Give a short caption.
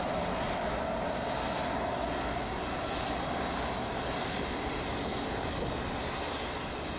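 Norwegian Boeing 787 Dreamliner's Rolls-Royce Trent 1000 jet engines at takeoff power as it rolls down the runway and passes.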